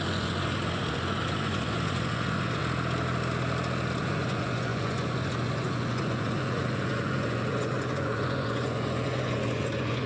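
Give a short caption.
John Deere 5045D tractor's three-cylinder diesel engine running steadily under load, driving a rear-mounted rotary tiller (rotavator) through the soil.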